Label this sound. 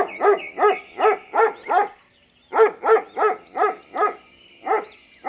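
dog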